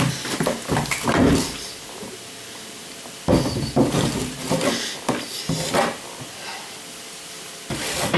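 Paws of a tabby kitten thumping and scrabbling on a wooden floor as it pounces at a hand patting the floorboards. Clusters of knocks come in three bursts: the loudest thump about one and a half seconds in, another flurry from about three and a half to six seconds, and more near the end, with quiet gaps between.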